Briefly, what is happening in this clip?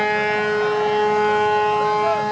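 A ship's horn sounds one long, steady blast: the traditional last whistle of a cargo ship as it is run aground at a breaking yard.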